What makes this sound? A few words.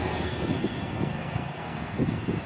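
tram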